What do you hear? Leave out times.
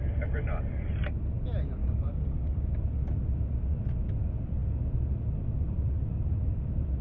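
Road train's diesel engine and tyre noise heard steadily from inside the cab at cruising speed. A voice breaks in briefly a few times.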